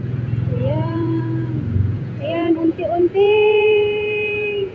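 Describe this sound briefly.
Children's voices calling out in long, drawn-out notes, several times over, above a steady hiss of heavy rain.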